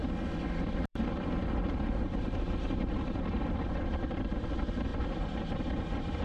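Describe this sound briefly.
Motorcycle's inline-four engine running steadily at cruise.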